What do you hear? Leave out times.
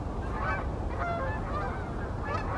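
A flock of geese honking.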